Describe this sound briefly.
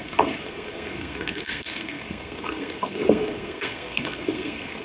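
Cooked snow crab leg shells being cracked and snapped apart by hand, giving a scatter of short sharp cracks, with faint sucking and chewing as the meat is pulled from the shell.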